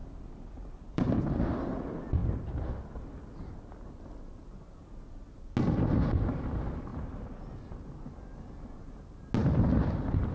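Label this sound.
fireworks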